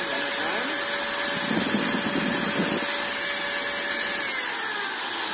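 New Ryu angle grinder running free with no disc fitted, a steady high motor whine at full speed, described as very crisp and dry. About four seconds in it is switched off and the whine falls in pitch as the motor spins down.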